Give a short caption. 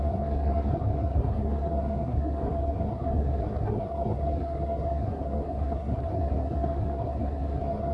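Wooden abra water taxi's inboard diesel engine running steadily under way, a low drone with a constant whine above it and the rush of water along the hull.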